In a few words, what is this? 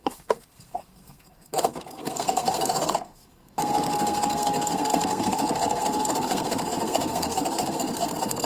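sewing machine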